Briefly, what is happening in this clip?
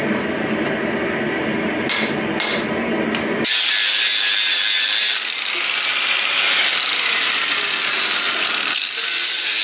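A few sharp knocks sound over a steady low rumble.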